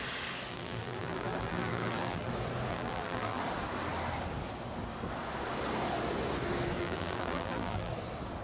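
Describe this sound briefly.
Trauma helicopter's rotors and turbine engine running loud and steady as it climbs away, with a rushing wash of rotor noise.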